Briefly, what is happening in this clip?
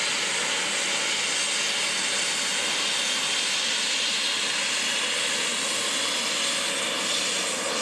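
Turbofan engines of an Embraer 190 airliner running close by.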